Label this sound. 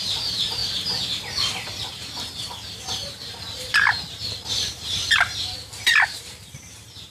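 chicken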